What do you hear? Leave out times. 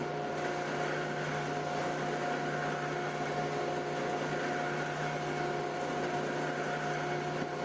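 Electric buffing machine running steadily with a constant hum and whine while a pocket knife is held against its spinning buff wheel for the final polish.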